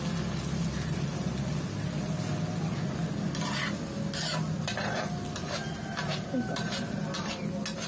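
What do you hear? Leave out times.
Ground chili frying in hot oil, sizzling steadily, as a spatula stirs and scrapes it in the pan.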